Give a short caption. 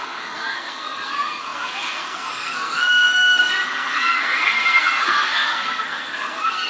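Concert audience of fans shouting and cheering between songs: many high voices call out over one another.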